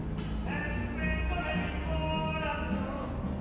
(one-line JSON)
{"title": "neoscenes: L-train station singer", "date": "2007-12-11 22:05:00", "latitude": "40.72", "longitude": "-73.96", "altitude": "6", "timezone": "US/Arizona"}